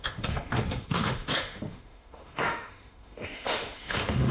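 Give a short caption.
Car seat's metal slide runners and release latch worked by hand: irregular sharp clicks and clunks, with a couple of longer sliding rattles as the seat is pushed along its rails.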